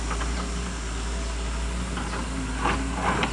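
Doosan DX140W wheeled excavator's diesel engine running steadily while it digs into a hillside, with scattered short knocks and scrapes of earth and stones, several of them about two and a half seconds in.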